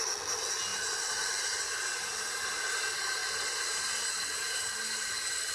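Corded Black & Decker circular saw running steadily while it cuts through a wooden board, with a steady motor whine over the noise of the blade in the wood.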